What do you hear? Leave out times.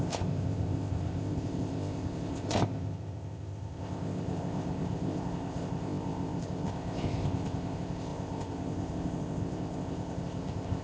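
Powered net hauler and boat engine running steadily as a gillnet is hauled aboard, with several sharp knocks.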